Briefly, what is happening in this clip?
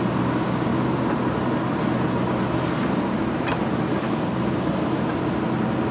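JCB 3DX Super backhoe loader's diesel engine running steadily under load as the backhoe digs soil and swings it to the truck, with a few sharp knocks.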